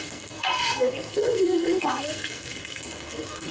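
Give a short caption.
Fried rice sizzling in a hot wok while a metal spatula stirs and scrapes it against the pan. There is a steady high sizzle under irregular scrapes.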